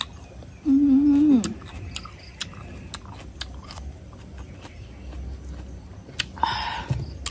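Close-up mouth sounds of a person chewing a piece of sauced fruit, with many small wet clicks. About half a second in comes a short held "mmm" hum that drops at its end, and near the end a brief breathy sound.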